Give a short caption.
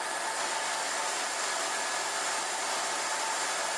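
Vial washing and drying machine running: a steady whir and rush of fan-driven air with a constant whine in it.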